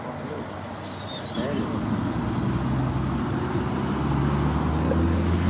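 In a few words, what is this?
car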